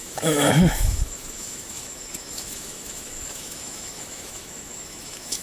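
A single short call about half a second in, its pitch wavering up and down, over a faint steady high-pitched whine.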